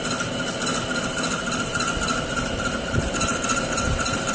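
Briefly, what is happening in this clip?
Manual metal-turning lathe running steadily: a constant high whine in several tones with a fast, even rattle.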